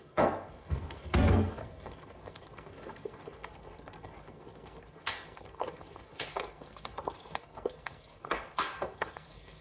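Red wine vinegar poured from a plastic bottle into a large stainless steel stockpot of chopped fruit, a steady trickling wash broken by scattered sharp clicks. Near the start come two heavy thumps, the second the loudest.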